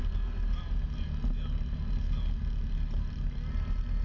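Can-Am Maverick X mr side-by-side running steadily as it drives over a gravel creek bed, with a heavy, even low rumble from the engine and tyres.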